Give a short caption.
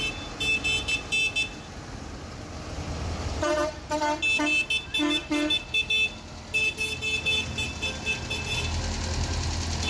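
Tractor horns tooting as the tractors pass.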